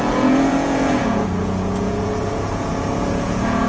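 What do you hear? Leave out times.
Honda Pilot's J-series 3.5-litre V6, heard from inside the cabin, accelerating away.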